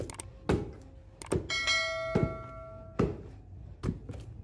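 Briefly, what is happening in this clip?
Wooden pestle pounding boiled yam in a wooden mortar.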